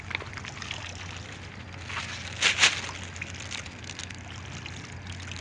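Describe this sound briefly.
Shallow seawater trickling and sloshing among shoreline rocks.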